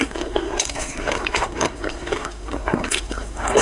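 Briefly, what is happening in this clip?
Close-miked chewing and eating mouth sounds from someone eating a saucy stir-fry with chopsticks, with chopsticks clicking against a ceramic bowl. About five louder mouth sounds stand out over the steady chewing.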